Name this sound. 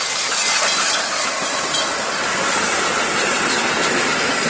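steam train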